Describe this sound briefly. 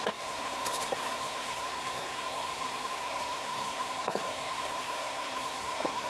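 Steady whirring hum with a constant high tone, over which come scattered clicks and knocks as a bicycle fork and handlebar are handled and wiped with a shop towel.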